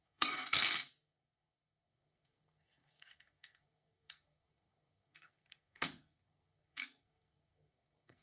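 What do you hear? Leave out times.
Small craft tools clicking and knocking against a tabletop as they are handled and set down: a scattered series of short taps.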